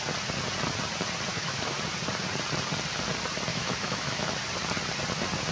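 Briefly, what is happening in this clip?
Steady rain falling on forest leaves, an even hiss with no pause.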